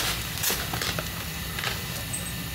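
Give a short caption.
Kitten's paws padding softly on a tatami mat, with a few faint sharp clicks.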